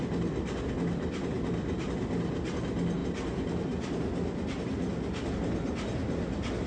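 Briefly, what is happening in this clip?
Sulzer 6RTA62 six-cylinder two-stroke marine diesel main engine running at full speed: a loud, steady mechanical din with a low hum and a regular sharp ticking throughout.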